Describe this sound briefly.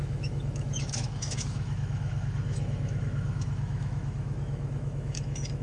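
Bucket truck's engine running steadily while the boom swings, a low hum throughout.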